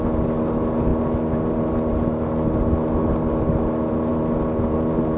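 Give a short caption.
A small boat's outboard motor running at a steady cruising speed, with the rush of the hull through the water.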